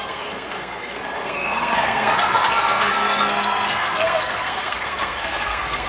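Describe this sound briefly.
Ice hockey play heard from rinkside behind the glass.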